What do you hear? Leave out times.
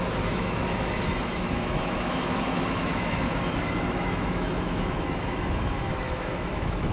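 McCormick X7.624 tractor's 6.7-litre six-cylinder diesel engine running steadily.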